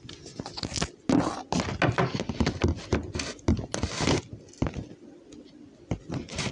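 Handling noise of a tablet being moved and propped up on a kitchen counter: a run of knocks, clicks and rustles picked up by its own microphone, dying down about four and a half seconds in, with a few more knocks near the end.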